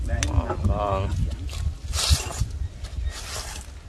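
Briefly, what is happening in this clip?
Whole fish grilling in a wire grill basket over a charcoal fire.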